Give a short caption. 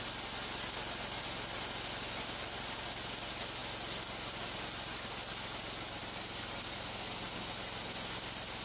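Bandsaw sawmill's engine running steadily just after being started, with a constant high-pitched whine over it.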